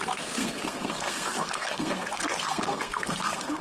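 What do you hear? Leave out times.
Lake water lapping, with many small irregular splashes and ticks.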